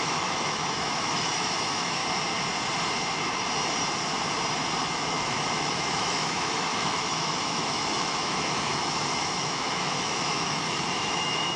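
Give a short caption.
Several F/A-18 Hornet jets' twin turbofan engines running at idle on the ramp after start-up.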